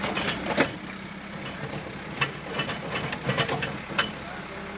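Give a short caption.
John Deere 310 backhoe loader's diesel engine running steadily.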